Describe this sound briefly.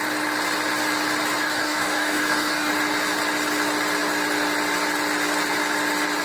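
Small electric blender puréeing soup ingredients into a liquid.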